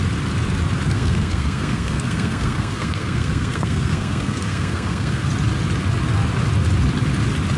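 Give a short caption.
Steady rain.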